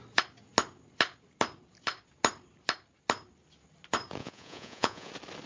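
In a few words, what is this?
blacksmith hammer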